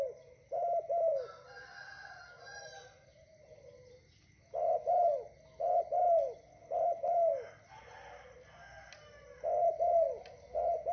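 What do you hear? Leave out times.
Spotted dove cooing.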